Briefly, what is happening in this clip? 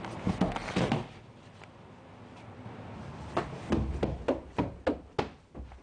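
Irregular knocks, thumps and scuffing as a large cardboard box is handled and moved about.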